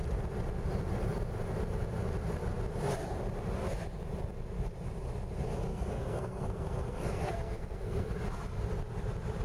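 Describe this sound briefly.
Steady road noise inside a moving car's cabin: a constant low rumble from the engine and tyres at road speed.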